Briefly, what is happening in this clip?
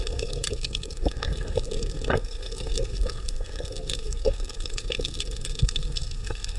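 Underwater sound of the sea as heard by a submerged camera: a steady muffled watery rush, scattered sharp clicks, and a few louder low swishes of water movement.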